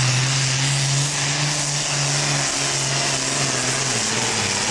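John Deere super farm pulling tractor's turbocharged diesel engine running hard under load while pulling the sled, with a strong hiss over the engine note. The engine note drops about four seconds in as the throttle comes off.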